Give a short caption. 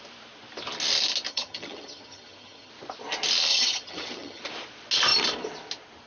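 Steel parts of a bearing puller (jaws, spacers and threaded spindle) clinking and tapping against each other and the rotary pump's housing as they are fitted, a string of light metallic clicks.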